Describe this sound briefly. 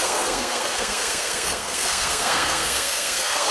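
High-pressure washer jet spraying water onto a car's wheels and body panels, rinsing off snow foam: a steady hiss that swells and dips as the spray moves.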